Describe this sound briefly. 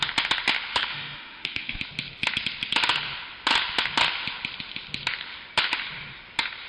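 Fireworks going off.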